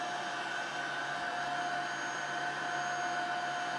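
Tineco Floor One S7 Steam cordless wet-dry floor cleaner running in steam mode: a steady motor whir with a steady high whine through it.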